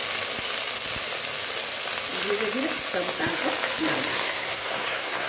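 Fresh lafa saag leaves sizzling in hot mustard oil in an aluminium pressure cooker, a steady hiss, with a metal spatula stirring them and knocking lightly against the pot a few times.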